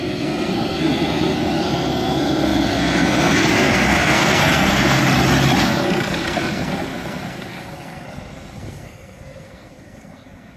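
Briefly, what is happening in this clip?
Nissan Patrol 4WD driving through soft desert sand, its engine noise growing louder as it comes close.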